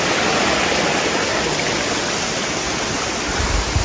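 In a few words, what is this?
rushing noise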